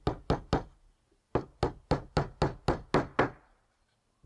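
Hammer driving a small nail in from the side through the wooden side bar into the top bar of a Langstroth hive frame: four quick taps, a short pause, then eight more strikes in a steady run of about four a second.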